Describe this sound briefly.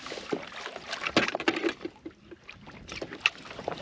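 Water slapping and sloshing against a fishing kayak's hull in choppy sea, with wind on the microphone and scattered knocks and clicks from line and gear being handled aboard.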